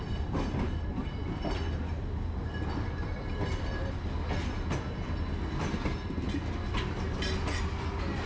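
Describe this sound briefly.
A train rolling along the track: a steady rumble with wheels clacking over the rail joints.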